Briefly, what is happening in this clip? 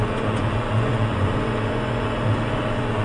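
Caterpillar 966G wheel loader's diesel engine running, heard from inside the cab as a steady hum.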